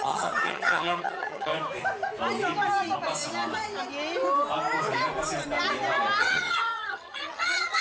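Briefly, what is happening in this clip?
Several people talking over one another around a party table: steady crowd chatter with no single voice standing out.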